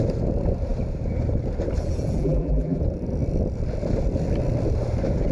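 Steady low rumble of wind buffeting the microphone on a small boat at sea, mixed with the boat's outboard motor running.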